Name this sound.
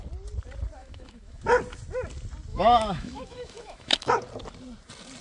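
dog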